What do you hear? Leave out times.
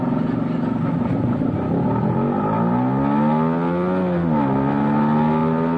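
Motorcycle engine pulling through the gears.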